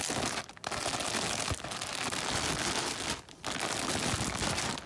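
Clear plastic wrapping on a folded baby blanket crinkling and rustling as hands pull it open, in a run of bursts with short pauses and the loudest crackle just after the start.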